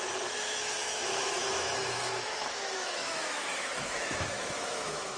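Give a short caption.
Festool track saw running through a rip cut in plywood along its guide rail, with a dust extractor drawing through the hose.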